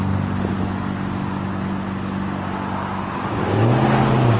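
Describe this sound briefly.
Toyota Sequoia V8 with a Flowmaster 40 Series muffler and the resonator deleted, giving a low exhaust growl.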